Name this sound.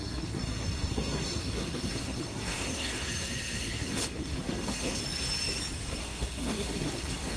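diesel locomotive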